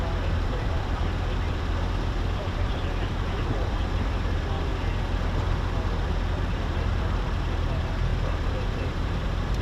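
Steady low hum of an idling vehicle engine, with faint voices in the background.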